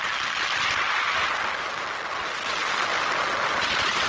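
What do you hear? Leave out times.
Honda Civic driving at highway speed, heard from inside the cabin: a loud, steady rush of wind, road and engine noise.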